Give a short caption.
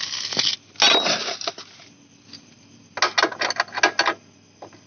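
Metal clinks and rattles from a motorcycle's racing footrest bracket, bolts and an Allen key being handled and fitted, coming in irregular bursts, some of them runs of quick clicks.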